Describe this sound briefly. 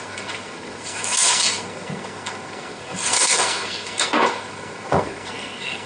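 Steel tape measure being pulled out and run along a table: three rasping bursts of the blade.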